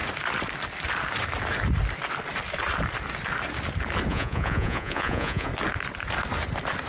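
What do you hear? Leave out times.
A hiker's footsteps walking steadily along a trail, each step a short crunch.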